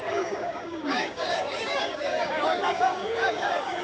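A close-packed crowd of mostly male voices, many people talking and calling out over one another at once.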